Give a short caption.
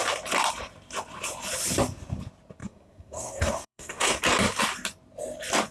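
A clear plastic packaging bag crinkling and a cardboard parcel box being handled, in irregular rustling bursts.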